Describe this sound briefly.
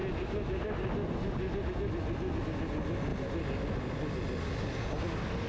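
KTM 125 motorcycle's single-cylinder engine running at a steady cruise, its pitch wavering a little, under heavy wind rumble on the microphone while riding.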